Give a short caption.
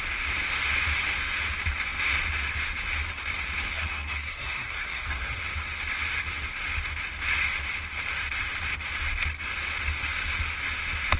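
Wind buffeting the microphone of a camera riding on a downhill mountain bike as it runs down a dry dirt and grass trail, with the steady rattle and rolling noise of the bike and a few sharp knocks along the way.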